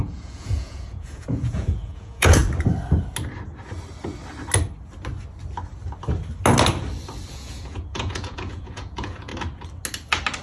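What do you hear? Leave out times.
Irregular metallic clanks, clicks and knocks of hand tools working a thermostatic expansion valve clamped in a bench vise, with brass valve parts and a spring coming loose. Several sharp, loud knocks stand out among quieter handling and rubbing sounds.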